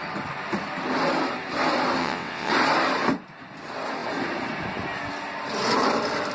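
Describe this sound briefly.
Glass sliding cabinet doors rolling on the wheels of their aluminium track channel as they are pushed back and forth several times.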